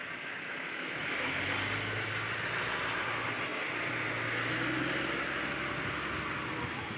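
A motor vehicle's engine running, getting louder about half a second in and then holding a steady low hum with road noise.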